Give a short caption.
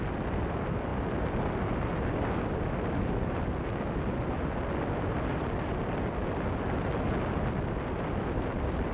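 Steady wind buffeting on the microphone and the rumble of the wheels on asphalt from an engineless soapbox cart coasting fast downhill.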